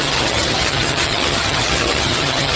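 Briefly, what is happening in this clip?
Heavy rain falling steadily on a porch roof: a dense, even hiss with no let-up.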